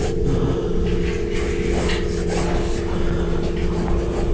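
Pencil sketching on paper: many short, irregular scratching strokes, over a steady low hum.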